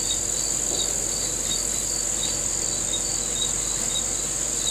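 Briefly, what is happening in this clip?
Insects in the background.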